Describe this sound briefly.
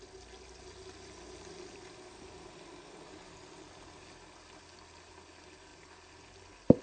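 Toilet bowl cleaner draining from an upturned plastic bottle into a rusty steel fuel tank through its filler neck.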